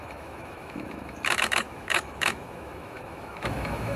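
Camera shutter firing: a quick burst of clicks about one and a half seconds in, followed by a few more single clicks.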